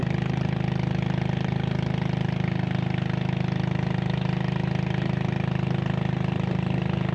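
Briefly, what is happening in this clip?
Small boat engine running steadily at cruising speed, a constant drone pushing a narrow boat along.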